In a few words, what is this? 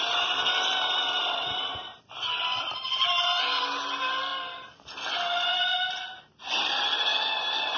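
monster roar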